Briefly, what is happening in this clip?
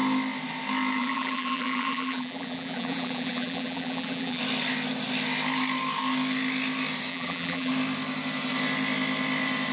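Electric scroll saw running, its reciprocating blade cutting through a mulberry wood blank: a steady motor hum with a rasping cutting noise above it that rises and falls as the wood is fed and turned.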